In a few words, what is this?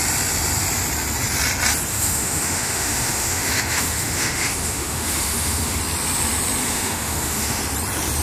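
quadcopter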